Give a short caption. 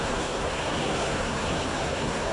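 Rain-swollen creek in high flow, fast muddy water rushing and churning over standing waves in a steady wash of noise.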